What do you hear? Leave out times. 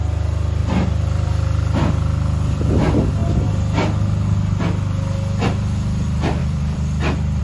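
Great Western steam tank locomotive starting a train.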